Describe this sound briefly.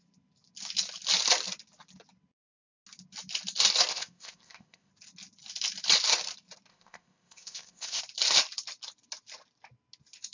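Foil wrappers of Panini Prizm retail basketball card packs being torn open one after another.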